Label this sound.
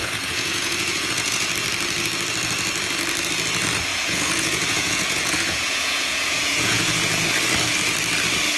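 hand mixer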